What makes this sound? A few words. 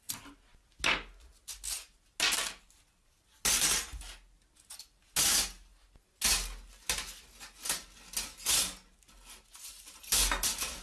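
hammer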